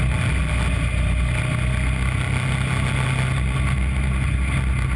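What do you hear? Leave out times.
Mini Corvette racing kart's engine running at race pace, heard close up from the car's nose, with a steady rush of wind and road noise.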